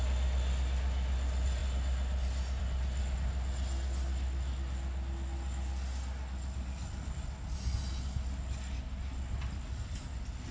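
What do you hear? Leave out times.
Union Pacific freight train passing on a curve, led by four diesel-electric locomotives (EMD SD70AH and GE ES44AC/AC44CW): a steady deep engine rumble that swells as the units go by.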